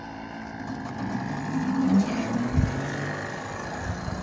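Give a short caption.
Electric motorcycle with a 1500 W 48 V hub motor pulling away, a low hum rising slightly in pitch as it gathers speed and fading as it goes.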